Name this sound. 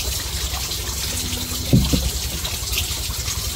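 plastic packaging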